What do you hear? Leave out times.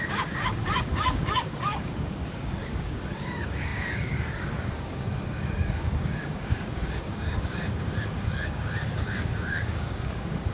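A gull calling.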